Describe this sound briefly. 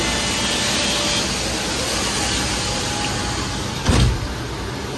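Utsunomiya Light Rail electric tram pulling into a stop and moving off: a steady rumble and hiss of the tram and traffic on wet road, with a few gliding motor whines.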